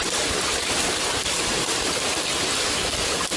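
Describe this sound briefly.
Steady rush of a shallow stream running over stones.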